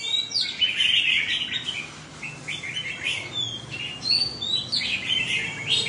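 Caged red-whiskered bulbuls singing in short bursts of quick chirps and whistles.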